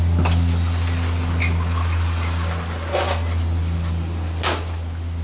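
A steady low hum with a few light knocks and clicks scattered through it, about four in all.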